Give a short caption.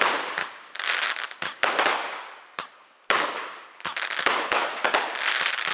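Aerial fireworks shells bursting.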